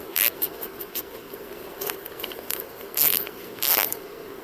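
A socket wrench turning the screw of a worm-drive hose clamp to loosen it. The clamp is squeezing a new input-shaft sealing ring on a 4L60-E transmission back down to size. Four short rasping bursts: one near the start, a brief click in the middle, and two louder ones near the end.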